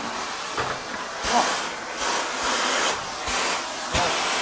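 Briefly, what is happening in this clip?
Suction hose pumping sewage and feces out of a backed-up bathtub.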